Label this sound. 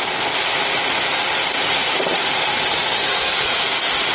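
hiss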